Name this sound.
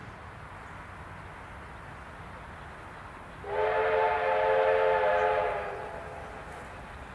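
steam whistle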